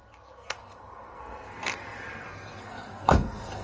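A Toyota Hiace van's front passenger door is shut with a single heavy thud about three seconds in, after a few light clicks and handling noise.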